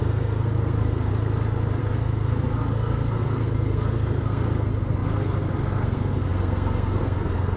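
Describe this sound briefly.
Motorcycle engine running steadily while under way.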